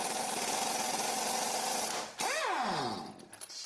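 Pneumatic impact wrench hammering on a rusted 17 mm sway bar end link nut to back it off. It stops briefly a little over two seconds in, fires again, then is released and spins down with a falling whine about three seconds in, followed by a few light knocks.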